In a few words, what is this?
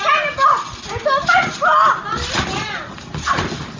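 children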